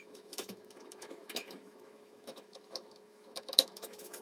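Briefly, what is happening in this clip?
Clicks, taps and rustling of computer cables and plastic connectors being handled, routed and plugged in against a metal PC case.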